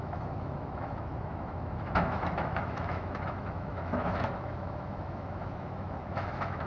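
Komatsu hydraulic excavator's diesel engine running steadily while it tears into a house, with crashes of breaking structure and falling debris: a loud one about two seconds in, a cluster around four seconds, and another loud one near the end.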